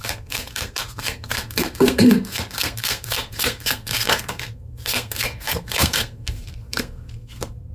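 A deck of tarot cards being shuffled by hand: a quick run of clicks, about five a second, for some seven seconds, then a few scattered taps as cards are laid on the table.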